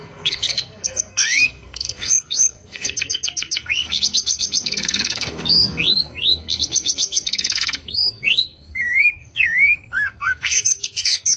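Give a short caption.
Long-tailed shrike singing: a fast, varied run of sharp chirps, rapid trills and downward-sweeping whistled notes.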